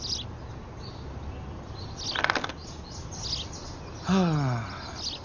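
Garden birds chirping in short high calls, with a brief rapid trill about halfway through. Near the end a man's voice lets out a short, falling sigh.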